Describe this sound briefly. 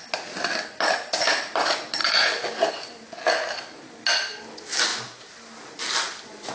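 A metal spoon repeatedly scraping and clinking against a glass mixing bowl while scooping thick whipped cream out into a steel bowl: many short, irregular clinks and scrapes.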